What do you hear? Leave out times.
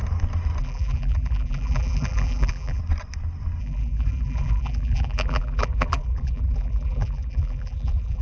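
Mountain bike ridden over a bumpy forest dirt trail, heard through a mounted action camera: a steady low wind buffeting on the microphone, with frequent rattles and knocks from the bike jolting over roots and ruts.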